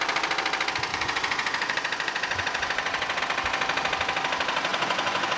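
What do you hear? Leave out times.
Honda Civic four-cylinder engine running with a steady, rapid knocking from the bottom end: really bad rod knock.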